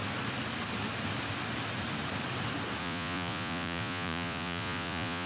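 Steady rushing of nearby river water, an even, unbroken hiss.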